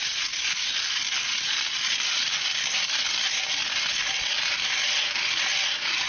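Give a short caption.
Ice auger boring a hole through reservoir ice, a steady grinding scrape of the blades cutting ice.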